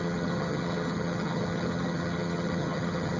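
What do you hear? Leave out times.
Steady low electrical mains hum with faint hiss, unchanging throughout.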